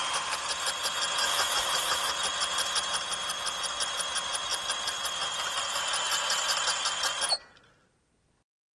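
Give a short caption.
Power drill with a twist bit drilling out a brake-disc retaining screw whose hex head is rounded off.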